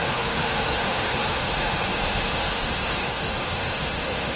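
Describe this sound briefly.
MBU scroll air compressor from an electric train running.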